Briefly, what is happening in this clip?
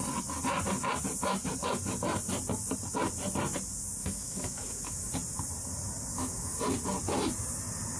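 Hacksaw cutting through the black polypropylene lid of a plastic rubbish bin.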